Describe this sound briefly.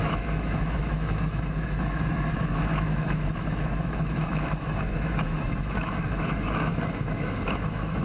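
Riding lawn mower engine running steadily while it mows, heard close up from low on the machine.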